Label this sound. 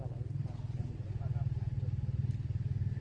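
engine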